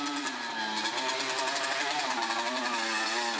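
Yamaha Banshee twin-cylinder two-stroke engine in a four-wheel-drive riding mower, revving up and down as the mower climbs a dirt trail.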